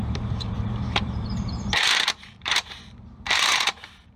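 Impact wrench hammering in three short bursts, starting about two seconds in, as it breaks loose the 14 mm coolant drain plug on a GM 3.1L V6 engine block.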